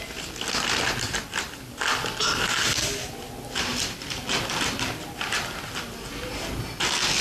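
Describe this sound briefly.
Newspaper being folded and creased by hand: irregular rustling and crinkling of paper, with a few louder strokes as the folds are pressed down.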